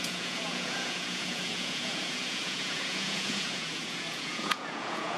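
Steady outdoor ambience: an even hiss with faint distant voices, and a single sharp click about four and a half seconds in.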